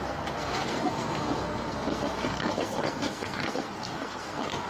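Pigs grunting in a pen: a string of short, irregular grunts over a steady low background rumble, busiest in the middle seconds.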